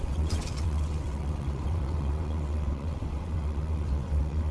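Steady low rumble of a truck's engine running, heard from inside the cab.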